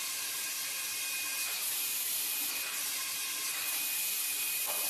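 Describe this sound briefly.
Hot air seam sealing machine's air heater blowing a steady hiss, with a steady multi-tone whine from its fan.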